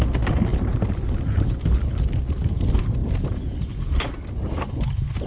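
Footsteps on the wooden planks of a suspension footbridge and then on concrete paving, a quick run of short knocks over a constant low wind rumble on the microphone.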